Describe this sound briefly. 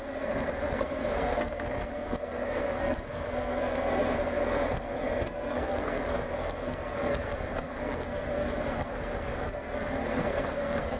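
BMW R 1250 GSA's boxer-twin engine running steadily as the motorcycle rides along at an even pace.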